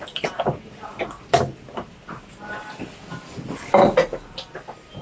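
Scattered light clinks and knocks of plastic cups and utensils handled on a tabletop while making milk tea, the loudest a sharp knock about three and a half seconds in.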